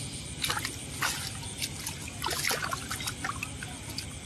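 Water dripping and splashing off a wet cast net as fish are pulled and shaken out of the mesh onto a plastic tarp, with a few short sharp slaps and rustles.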